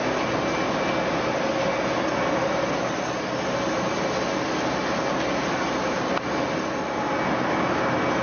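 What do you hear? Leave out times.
Spray rig for spray-applied waterproofing: a pump or compressor running loud and steady under the hiss of material forced through the hose nozzle.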